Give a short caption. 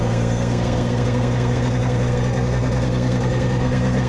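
Vespa 50 Special scooter's small two-stroke single-cylinder engine running at a steady pitch under way.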